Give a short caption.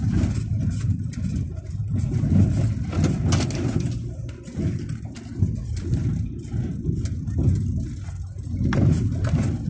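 Car engine and tyres rumbling over a rough dirt track, heard from inside the cabin, with occasional knocks from the bumps.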